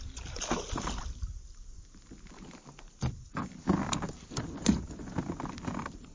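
A hooked northern snakehead splashing at the surface beside a kayak, then swung aboard. From about two and a half seconds in come a series of sharp knocks and taps as the fish lands and thrashes against the kayak's plastic hull.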